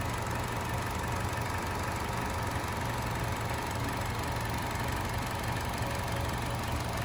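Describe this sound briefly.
2012 Chevrolet Cruze's four-cylinder engine idling steadily, fitted with a newly installed Stigan turbocharger.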